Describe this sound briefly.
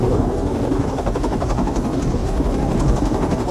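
Small wind turbine rotor spinning fast in a stream of air, a steady whirring with a rapid regular beat from its blades.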